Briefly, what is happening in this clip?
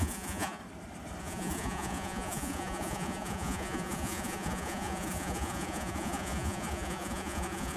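GE U20C diesel-electric locomotive's diesel engine running steadily as it pulls a string of flatcars slowly past.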